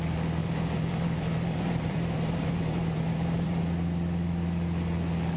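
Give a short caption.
Piston engine and propeller of a Van's RV kit plane droning steadily at a constant pitch in level flight, heard from inside the closed canopy with a hiss of airflow behind it.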